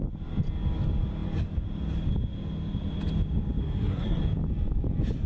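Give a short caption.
A steady low drone with wind rumbling on the microphone, and a few light knocks scattered through.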